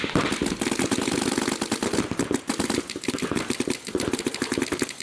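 Paintball markers firing in fast continuous streams, a rapid rattle of shots, with a few louder pops in the first half-second.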